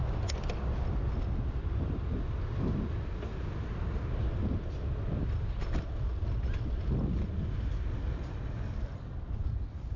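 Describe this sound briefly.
Riding noise picked up by a GoPro on a bicycle in city traffic: wind rumbling on the microphone over road and vehicle noise, with a few sharp clicks and rattles.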